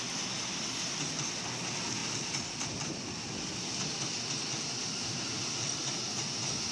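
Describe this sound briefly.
CPTM electric commuter train running along the tracks just below, a steady, loud noise of wheels on rail.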